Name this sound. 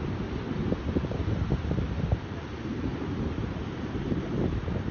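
wind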